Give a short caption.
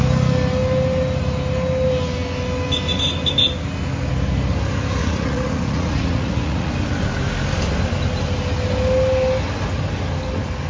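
Volvo crawler excavator's diesel engine running steadily under working load, with a steady whine above it, as the bucket digs through gravel and lifts.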